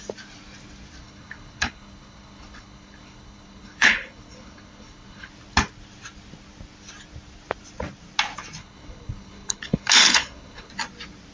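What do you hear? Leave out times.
Scattered light clicks, taps and short rustles of small plastic paint pots being handled and set down on a wooden table.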